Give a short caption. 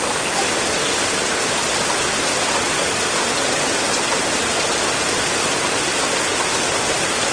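Heavy rain falling steadily on corrugated metal roofing, an even, unbroken hiss of drops.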